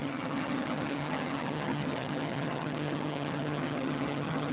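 Mountain stream water rushing steadily, with a steady low hum beneath it.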